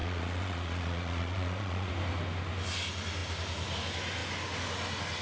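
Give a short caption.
Heavy diesel engines running steadily, a deep continuous drone with street noise over it, typical of fire engines idling at a fire scene.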